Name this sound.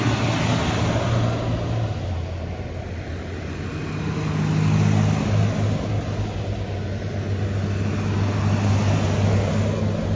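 bus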